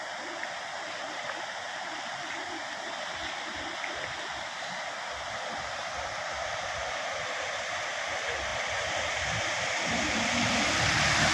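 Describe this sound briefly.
Steady rush of flowing floodwater.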